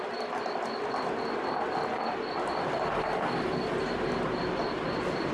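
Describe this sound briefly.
The 2.5-litre four-cylinder engine of a 2014 Scion tC running at low revs as the car creeps forward. There is a steady hum.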